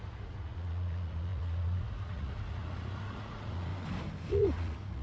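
An off-road vehicle's engine running at a steady idle, growing louder near the end, with a brief rising-and-falling tone about four seconds in.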